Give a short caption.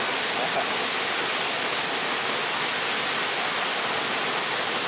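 Waterfall pouring into a rock pool, heard from right inside the falling water and spray: a steady, loud rush that does not change.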